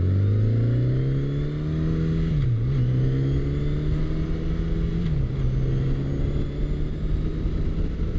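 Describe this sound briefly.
A 1980 Honda CB900 Custom's inline-four engine accelerating hard from low speed.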